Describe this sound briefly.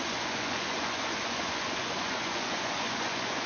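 Small waterfall cascading over rock ledges into a shallow pool, a steady rushing and splashing of water.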